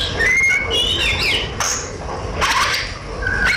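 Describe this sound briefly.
Caged tledekan (blue flycatcher) singing: a run of clear whistled phrases, with short held notes and quick slides up and down, broken by brief pauses.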